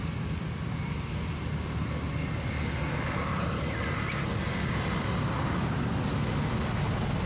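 A steady low rumble of outdoor background noise, with a few faint high chirps about three and a half seconds in.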